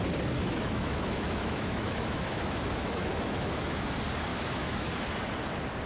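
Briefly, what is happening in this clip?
An E5-series Shinkansen bullet train passing straight through the station at high speed.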